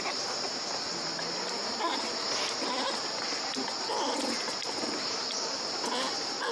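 A steady high-pitched drone of insects, with several short squeaky cries from a newborn macaque as its mother handles it, and a few sharp clicks.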